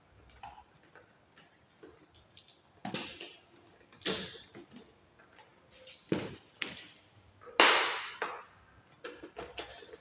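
White plastic cable trunking cover being pressed onto its base by gloved hands: a scattered series of sharp plastic clicks and snaps, the loudest a couple of seconds before the end.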